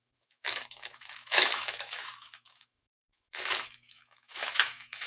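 Small clear plastic bags of square diamond-painting drills being handled, crinkling in several short bursts.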